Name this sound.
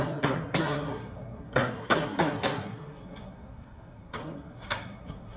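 sheet metal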